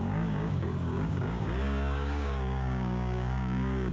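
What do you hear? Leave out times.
Engine of a big-tire off-road racing machine revving hard on a mud-pit run, its pitch rising and falling again and again as the throttle is worked.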